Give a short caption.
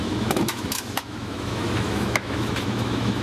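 Steady low hum of an indoor shooting range, broken by a handful of sharp single gunshots.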